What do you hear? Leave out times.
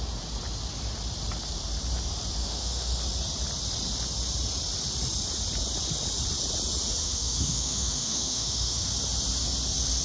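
Steady outdoor ambience: an even, high-pitched hiss over a low rumble, with no distinct events.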